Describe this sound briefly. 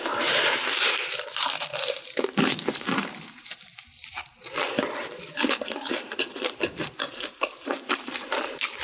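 Close-miked crunching and chewing of crispy Korean fried chicken.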